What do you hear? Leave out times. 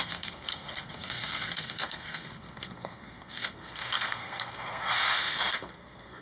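Paper rustling and sliding as hands handle an old comic book on sheets of paper, in short bursts with light taps and clicks between quieter stretches.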